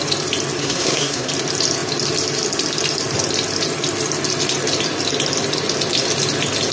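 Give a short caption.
Potato halves frying in hot oil in a metal kadai: a steady sizzle with fine crackling throughout.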